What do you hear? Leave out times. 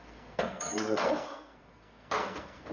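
Steel sockets from a large socket set clinking and clattering against each other and the metal tray as they are picked out and set down, in several separate bursts.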